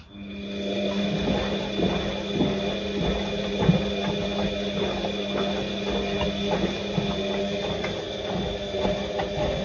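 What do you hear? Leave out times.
Siemens Siwamat XS 1060 washing machine on its boil-wash cycle.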